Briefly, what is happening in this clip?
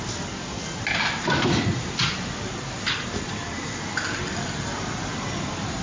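Busy market-shop ambience.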